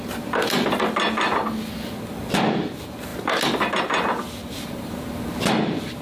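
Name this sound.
drop table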